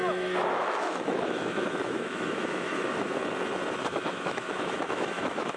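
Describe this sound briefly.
A 30 hp outboard motor running at a steady high speed on a small speedboat, with wind buffeting the microphone and water rushing.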